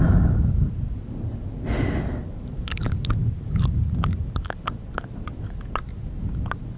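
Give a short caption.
Close-miked ASMR mouth sounds: a couple of soft breaths.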